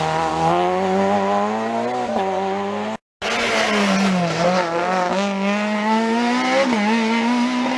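Rally car engines run hard through a tight tarmac hairpin: the engine note dips as the car slows into the turn, then climbs as it accelerates out. A brief silent cut about three seconds in separates two cars. The second car's note drops briefly at a gear change near the end, then climbs again.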